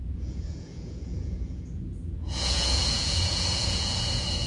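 A woman breathing: a faint breath in, then about halfway through a long, louder breath out that slowly fades.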